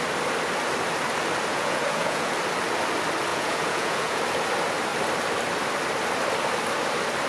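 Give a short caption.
Creek water running steadily over a shallow, rocky bed.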